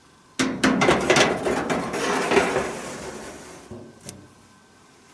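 Metal baking tray sliding into a small countertop oven, clattering and scraping along the rack. It starts with a few sharp knocks, the scraping fades after a couple of seconds, and there is one more click near the end.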